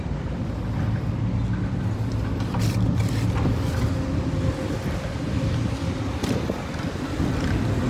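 Steady low outdoor background rumble with a couple of faint knocks.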